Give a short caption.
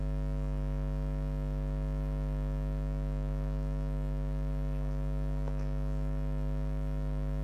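Steady electrical mains hum with a stack of overtones, unchanging throughout.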